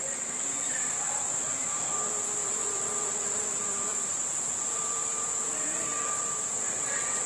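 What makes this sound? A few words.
insects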